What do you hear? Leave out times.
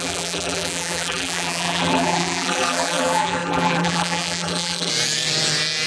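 Vintage two-stroke moped engines racing, more than one running at once, their buzzing pitch rising and falling as the riders rev through the course.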